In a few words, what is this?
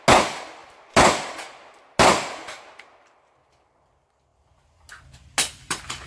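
pistol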